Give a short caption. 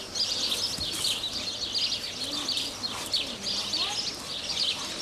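Dense, continuous chirping of many small birds.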